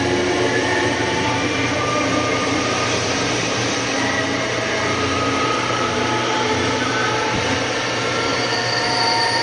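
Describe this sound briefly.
Siemens Charger SC-44 diesel-electric locomotive accelerating: its Cummins QSK95 V16 diesel runs steadily under load beneath several whines from the traction motors that slowly rise in pitch as the train gathers speed.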